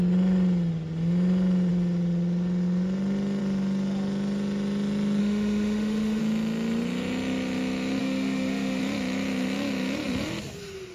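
Open-class diesel pickup truck pulling a weight-transfer sled at full throttle, its engine held at high revs under heavy load with a steady pitch that steps up a little twice along the run. Near the end the revs waver, then the throttle comes off and the engine note falls away.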